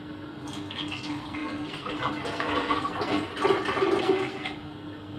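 Water poured from a stainless steel teapot into a plastic water bottle, filling it to rinse it out. The pour starts about half a second in and trails off near the end.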